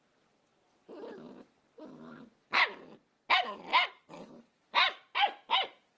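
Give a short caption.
Old English Sheepdog puppy barking in quick clusters of short, high barks.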